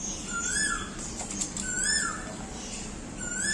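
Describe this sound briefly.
An animal calling over and over.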